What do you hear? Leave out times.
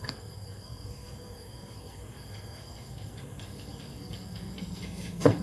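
Kitchen knife cutting through a watermelon onto a wooden chopping block.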